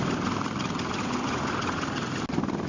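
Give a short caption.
A CH-53 heavy-lift helicopter hovering close overhead, its rotors and engines making a loud, steady roar.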